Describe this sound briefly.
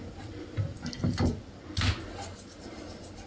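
Hands handling raw deboned chicken thighs on a wooden cutting board: scattered faint taps and light knocks.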